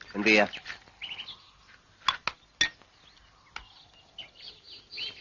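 A short spoken word, then faint bird chirps and three light, sharp clinks of glass about two to two and a half seconds in.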